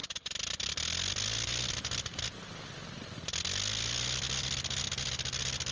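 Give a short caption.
Gnome Monosoupape nine-cylinder rotary aero engine starting.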